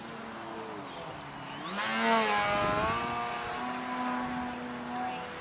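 Radio-control Edge 540T aerobatic model plane flying by, its motor and propeller making a pitched drone. The sound swells to a peak about two and a half seconds in as the plane passes close, with the pitch sliding, then carries on quieter while its pitch keeps shifting as the plane climbs away.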